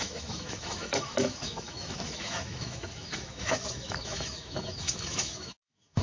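A few sharp knocks over a faint outdoor background, the loudest two about a third of a second apart a little over half a second in, with lighter ones later.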